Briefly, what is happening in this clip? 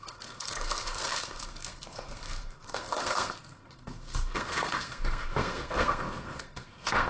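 Packaging of a sealed Panini Black Gold trading-card box being torn open and handled: irregular crinkling, rustling and tearing, with scattered sharp clicks as the box lid is lifted and the card packs are taken out.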